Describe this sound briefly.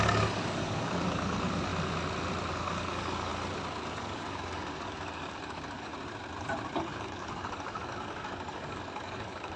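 Swaraj tractor's diesel engine running.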